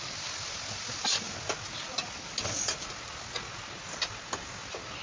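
Chopped tomatoes and onions sizzling in a steel pot on a gas stove, then a ladle knocking and scraping against the pot as they are stirred, with one sharp clink about a second in the loudest.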